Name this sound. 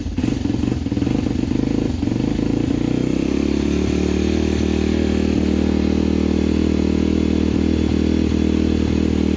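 motorcycle engine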